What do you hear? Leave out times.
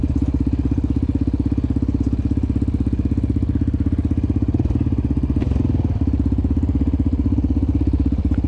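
Yamaha Raptor 700 quad's single-cylinder four-stroke engine running while riding.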